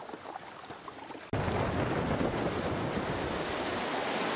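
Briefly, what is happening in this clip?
Shallow river riffle rushing and splashing around a kayak, a steady loud rush of water.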